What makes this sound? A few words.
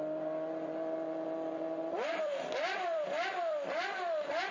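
car exhaust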